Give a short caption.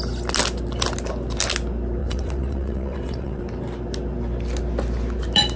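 Plastic snack wrapper crinkling and crackling in the hands in irregular bursts as it is twisted and pulled at while it resists opening. A steady low hum runs underneath.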